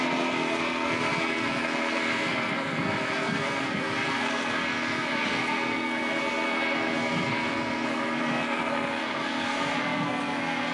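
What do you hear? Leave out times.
Bulldog paramotor's Polini two-stroke engine and propeller droning overhead in flight, a steady pitched buzz.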